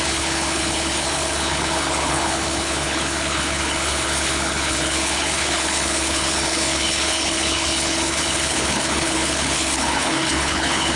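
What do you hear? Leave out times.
Multihog tool carrier's engine running steadily while it drives the Mulag cable-barrier mower's flail head and post trimmer: a continuous machine hum with a constant whine over a low rumble.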